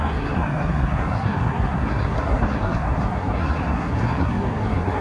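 Steady, fairly quiet outdoor background noise with a low steady hum and a few faint, short high chirps of small birds.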